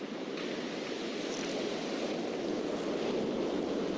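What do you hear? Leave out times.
Ocean surf breaking and washing up the beach, a steady rush that swells and eases.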